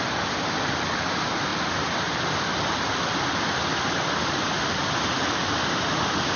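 Rushing creek water, a steady, even rush with no breaks.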